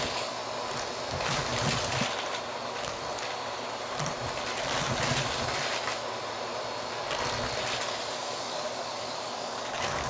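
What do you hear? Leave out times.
Bissell vacuum cleaner running steadily through its hose, with coins rattling and clattering as the nozzle sucks them up off the carpet.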